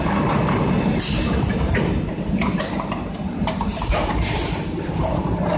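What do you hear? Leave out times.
Six-cavity automatic PET stretch blow molding machine (BM-A6, 6000 bottles per hour) running: a steady mechanical rumble and clatter.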